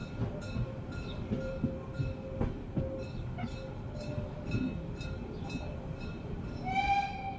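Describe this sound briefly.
Molli narrow-gauge steam train running, heard from aboard: wheels clicking steadily over the rail joints under a faint steady whine.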